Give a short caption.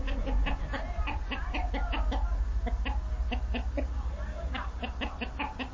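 Several domestic hens clucking, short calls coming quickly and overlapping.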